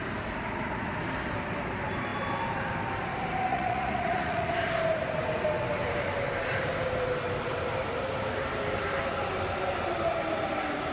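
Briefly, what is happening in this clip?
Sapporo Municipal Subway Namboku Line rubber-tyred train running into an underground station: a steady rumble that grows slightly louder, with a motor whine falling in pitch as the train brakes for the platform.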